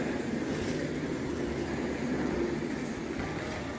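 Railway station hall ambience: a steady, loud rumbling wash of noise with no single clear event.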